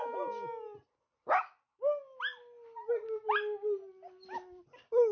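Small black scruffy dog howling: long drawn-out howls that rise at the start and then slowly fall in pitch, the longest lasting almost three seconds, with a few short yips between them.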